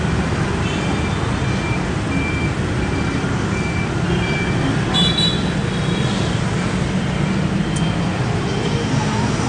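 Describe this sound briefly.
Steady street traffic noise.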